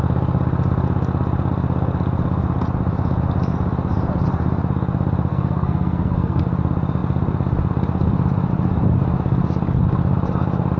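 Steady low rumble of strong wind buffeting an action camera's microphone, with a few faint sharp pops of tennis balls struck by rackets during a rally.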